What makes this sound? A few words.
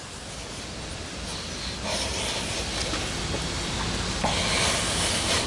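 tyre air leak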